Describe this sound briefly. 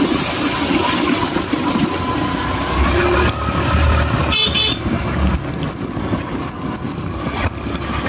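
Road noise from a moving vehicle: steady engine rumble and wind.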